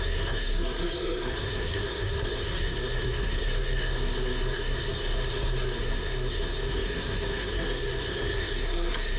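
Small milling machine running steadily with an edge finder spinning in the spindle: a constant hum, with a few faint clicks as the table is wound across to the other side of the workpiece.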